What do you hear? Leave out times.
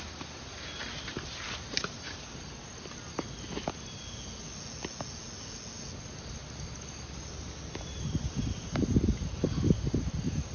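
Insects chirping: a steady high-pitched drone with pulsing bursts above it and short repeated chirps.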